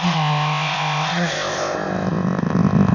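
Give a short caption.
Top-handle chainsaw running at a low idle.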